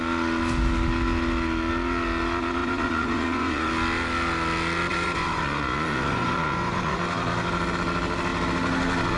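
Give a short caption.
KTM enduro motorcycle engine held at steady high revs under load.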